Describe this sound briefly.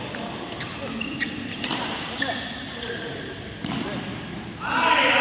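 Badminton rally.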